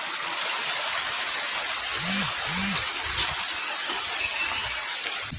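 A small stream flowing, a steady rush of water that fades away near the end.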